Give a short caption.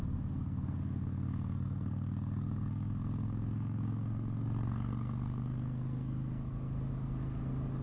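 A 2017 Harley-Davidson Street Bob's Twin Cam 103 V-twin runs loud through straight Vance & Hines Short Shots exhaust while underway, heard from the rider's seat.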